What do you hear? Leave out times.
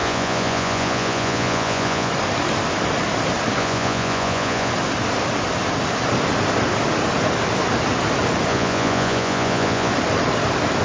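Shallow river rushing steadily over rocks and a low weir.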